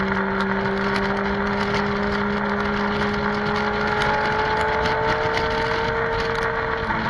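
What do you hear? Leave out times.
Benelli TNT600i's inline-four engine running under load on the move.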